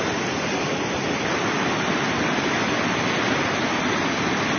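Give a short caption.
Floodwater in a rain-swollen creek rushing and churning over rocks as white water: a steady, unbroken noise of fast-flowing water.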